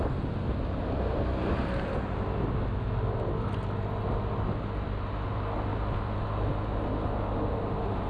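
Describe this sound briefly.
Motor scooter running steadily at road speed, a constant engine hum under steady road and traffic noise.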